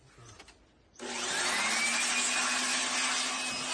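A small electric or air-driven motor switches on about a second in and runs loud and steady, with a rushing hiss and a whine that rises in pitch as it spins up, then holds.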